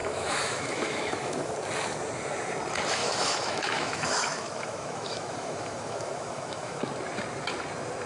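Rustling and scraping as a tree climber moves about in a tree, loudest for a second or so just past the middle, with two sharp clicks near the end.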